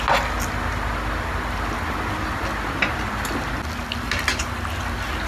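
A sharp clink of a spoon against a plate about a third of a second in, then a few lighter clicks of tableware and eating near the middle and end, over a faint steady low hum.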